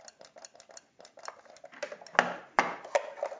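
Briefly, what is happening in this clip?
Plastic sewing-machine foot pedals handled and turned over in the hands: a run of small clicks and knocks from the casings.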